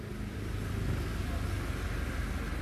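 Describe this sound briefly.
Steady low engine rumble of a nearby motor vehicle.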